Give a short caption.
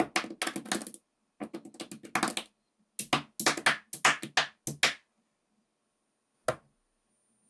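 Small magnetic metal balls clicking and rattling as hands press, pull and snap them together, in bursts of rapid clicks with silent gaps between.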